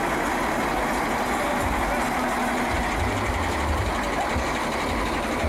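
Caterpillar motor grader's diesel engine running steadily: a loud, even mechanical noise over a deep rumble.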